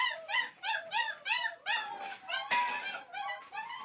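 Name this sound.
puppies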